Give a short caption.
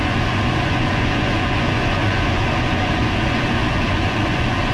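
Steady rush of airflow around a sailplane's canopy and cockpit in gliding flight.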